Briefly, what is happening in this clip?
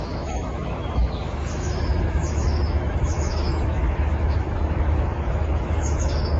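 Small birds chirping, a string of short high notes that drop in pitch, over a steady low rumble.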